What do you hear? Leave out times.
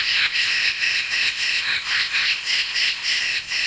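Koala calling.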